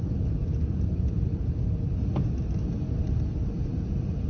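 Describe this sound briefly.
Airbus A380-800 cabin noise heard from an upper-deck window seat in flight: a steady low rumble of airflow and engines.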